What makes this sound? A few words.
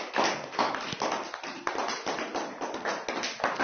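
clapping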